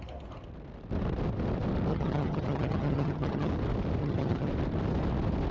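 Motorcycle on the move: wind rushing over the microphone with the engine running underneath. Quieter at first, then suddenly much louder about half a second in, and steady after that.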